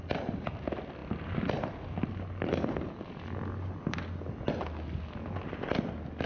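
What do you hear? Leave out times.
Consumer fireworks and firecrackers going off in a rapid, irregular string of bangs and crackles.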